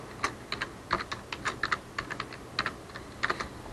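Typing on a computer keyboard: a faint, quick, irregular run of keystrokes.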